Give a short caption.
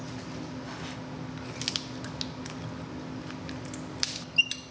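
Scattered sharp clicks and cracks of crab-leg shells being cracked and handled while eating, over a steady low hum.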